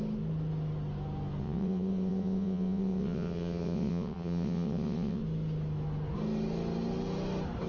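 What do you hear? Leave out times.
Ford SN95 Mustang's engine at hard track driving, heard from inside the cabin: its pitch climbs and falls continuously, with several abrupt steps as it changes gears.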